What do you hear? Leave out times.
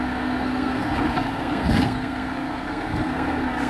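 Garbage truck backing up.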